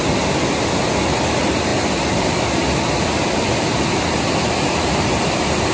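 River white water rushing over rock ledges and rapids: a steady, even rush.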